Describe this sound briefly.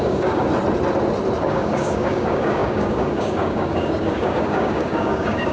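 Bolliger & Mabillard hypercoaster train climbing its chain lift hill.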